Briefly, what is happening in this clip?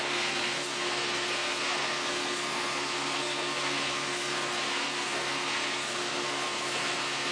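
Industrial machine running steadily: a continuous hiss over a steady hum, with no change in level.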